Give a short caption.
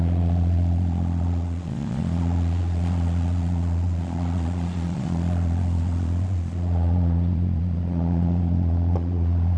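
Excursion boat's engine running steadily at cruising speed, a deep even drone with a rushing hiss over it.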